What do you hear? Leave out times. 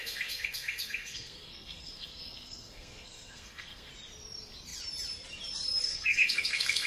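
Songbirds singing: many overlapping chirps and fast, rapidly repeated trills, with several birds calling at once.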